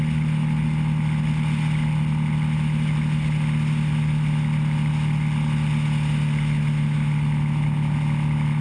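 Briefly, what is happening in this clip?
Motorcycle engine running steadily at cruising speed, heard from the bike the camera rides on, with wind and road noise. The pitch holds constant with no shifts or revving.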